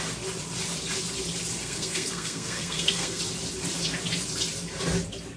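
Kitchen faucet running into a stainless-steel sink as hands are washed under it, shutting off about four and a half seconds in.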